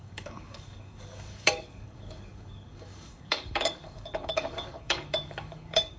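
Metal clinks and taps of a steel axle spacer being fitted onto the rear axle rod through the wheel hub: one sharp click about one and a half seconds in, then a quick run of light ringing clinks through the second half.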